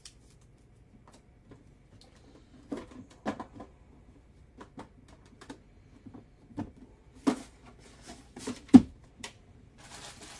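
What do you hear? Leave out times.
Trading cards and a metal card tin being handled on a tabletop: a scatter of light clicks and taps, a few sharper knocks.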